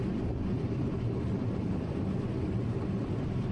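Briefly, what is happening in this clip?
Atterseebahn metre-gauge train running with a steady rumble and hum.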